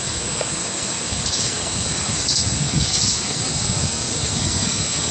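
Rainforest insects calling: a steady high-pitched buzz, with a few short bursts of chirping. Soft footsteps and movement on the trail sound underneath.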